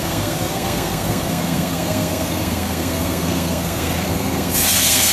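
Steady running hum of a CNC vertical turning center with a few steady low tones, then, near the end, a louder hiss of flood coolant spraying inside the machine enclosure.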